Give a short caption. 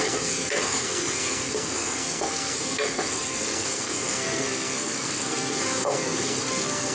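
Onion, ginger and garlic paste sizzling in hot mustard oil while being stirred with a spatula, which scrapes and taps against the metal pot every so often. This is the masala being mixed and fried.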